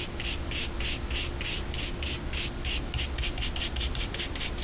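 A stiff, trimmed-bristle chip brush scrubbing nearly dry white acrylic paint onto cardstock along the edge of a paper mask. The short, quick strokes come about six a second.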